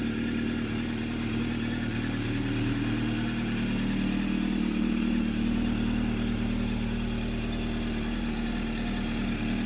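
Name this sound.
motorcycle engine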